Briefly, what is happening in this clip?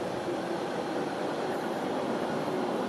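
Freight train passing close by at speed.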